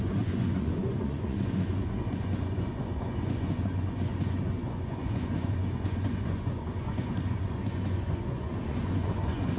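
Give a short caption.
Indian Railways sleeper-class coach running on the line, with a steady rumble and wheels clicking rapidly over the rail joints.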